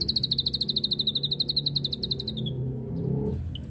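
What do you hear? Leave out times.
Caged ashy drongo singing.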